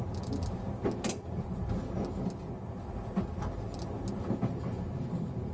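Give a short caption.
Czech Railways class 854 diesel train running along the line, heard from the driver's cab.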